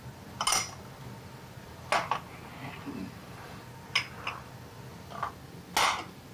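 A handful of short, sharp clinks and knocks of cookware and utensils being handled, about six spread out with quiet between them, the loudest near the end.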